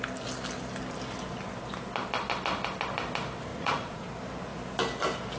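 Light clinking taps of a stainless measuring cup against a plastic funnel and glass mason jars while brine is poured: a quick run of about eight taps in the middle, then a few single taps. Heard faintly and at a distance, through the camera's own microphone rather than a lapel mic.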